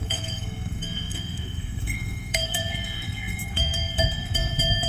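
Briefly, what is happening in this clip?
Small metal livestock bells clinking and ringing over and over as the goats move and graze.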